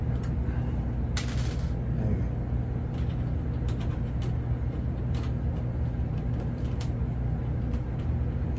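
Scattered faint clicks and taps of a small hand tool working at the grub screw of a plastic pushrod quick connector on a foam glider's tail, over a steady low hum.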